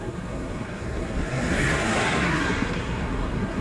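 A motor vehicle's engine passing close by, swelling to its loudest about halfway through and then fading, over a steady low rumble.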